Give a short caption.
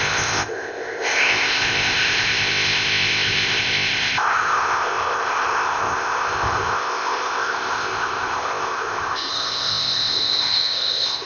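Milwaukee M18 Fuel cordless jigsaw cutting a circular opening in cement backer board (Hardie board), with a shop vacuum nozzle drawing off the dust at the blade. The steady cutting noise changes abruptly several times.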